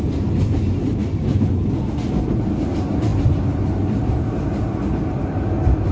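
Passenger train running, heard from inside the coach: a steady low rumble of wheels on track, with faint light clicks over it.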